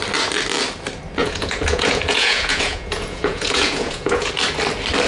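Cardboard parcel being cut open with a kitchen knife and its tape and wrapping torn: a run of irregular scratchy rips and crinkles.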